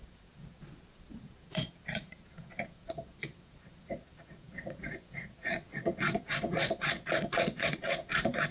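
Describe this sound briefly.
Two sharp clicks.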